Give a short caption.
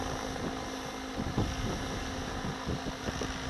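Radio-controlled model helicopter flying aerobatics, its rotor and motor whine rising and falling in pitch as it manoeuvres.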